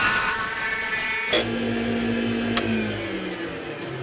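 Woodturning gouge cutting a spinning wood handle blank on a lathe, a loud shaving hiss that stops about one and a half seconds in. The lathe's motor then keeps running with a steady whine that falls in pitch near the end as the spindle slows, with a single click in between.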